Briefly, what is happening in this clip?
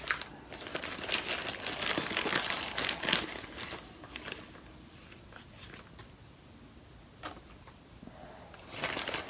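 Plastic bag crinkling and rustling as hands dig into it and scoop dry bentonite powder out, in two spells of crackling with quieter handling between.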